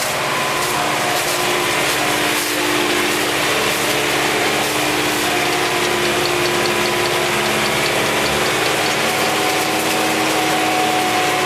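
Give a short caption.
Small tractor's engine running steadily as its rear-mounted cane cutter cuts through old raspberry canes.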